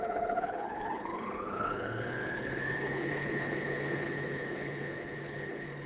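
Edison electric stand mixer motor running as it kneads dough, its whine rising smoothly in pitch for about two seconds as the speed is turned up, then holding steady at the higher speed with a low hum underneath.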